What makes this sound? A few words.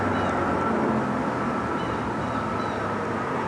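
siren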